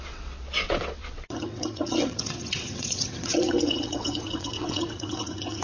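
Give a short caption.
Stainless-steel pet bowls knocked about on a wooden floor by a cat: a string of separate metal clanks and scrapes.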